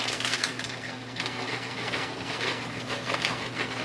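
Plastic bag of shredded cheese crinkling and rustling as it is handled and shaken out into a saucepan, over a steady low hum.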